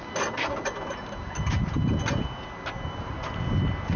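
Peterbilt 389's tilt hood being pulled open by hand: low rumbling with scattered clicks and knocks as it swings forward, one sharper clack about two seconds in.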